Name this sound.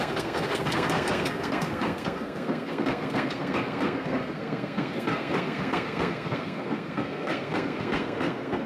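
steam train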